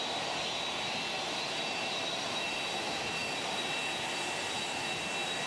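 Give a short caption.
Rear-mounted Pratt & Whitney JT8D turbofans of a McDonnell Douglas DC-9-family jet running at taxi power: a loud, steady whine over a jet rush.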